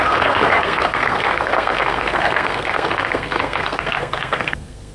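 Audience applauding, with a long held whistle at the start. The applause cuts off suddenly near the end.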